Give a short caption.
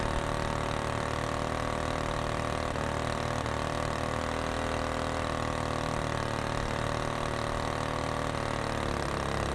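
Predator 212 single-cylinder four-stroke engine on a surface-drive mud motor, upgraded with a go-kart kit, running at speed and pushing a small jon boat.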